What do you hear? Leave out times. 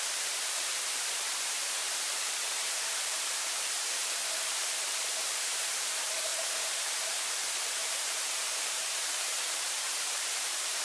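Steady, even hiss of a pool heard underwater by a camera lying on the pool floor, with a faint steady hum running under it.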